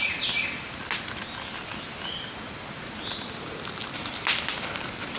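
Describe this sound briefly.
Wood campfire crackling, with scattered sharp pops at uneven intervals, over a steady high insect drone.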